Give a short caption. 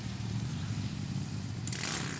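A procession of motorcycles, mostly cruisers, rolling slowly past one after another, their engines making a steady low rumble.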